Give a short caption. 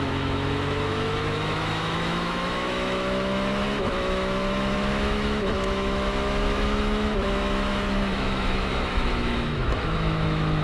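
MV Agusta Brutale 800's three-cylinder engine pulling hard while riding. Its pitch climbs and drops repeatedly, with several sudden steps down as it shifts gears and comes on and off the throttle, over a steady rush of wind and road noise.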